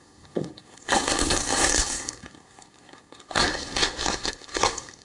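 Plastic wrap crinkling and tearing as a Topps Finest trading card hobby box is unwrapped and opened: one crinkling stretch of about a second and a half, then three short sharp crackles.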